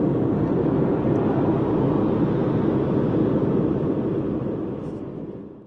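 Steady road noise of a moving car: a low, even rumble of tyres, engine and rushing air, fading out over the last second or so.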